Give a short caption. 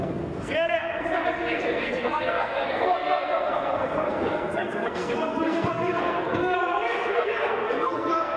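Men's voices shouting and calling over one another during an indoor five-a-side football match, with the occasional thud of the ball being kicked.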